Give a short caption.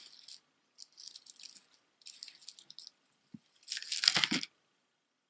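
Strands of a beaded tassel necklace, wood beads and seed beads, rattling and clicking as it is handled and gathered up, in several short bursts.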